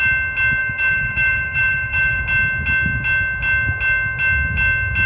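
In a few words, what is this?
crossing bell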